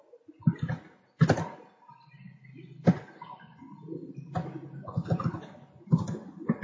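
Scattered keystrokes on a computer keyboard: sharp, irregular clicks about a second apart, with a faint low hum between them.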